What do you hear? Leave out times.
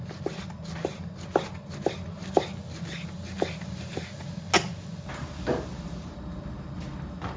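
Kitchen knife chopping fat into cubes on a wooden cutting board.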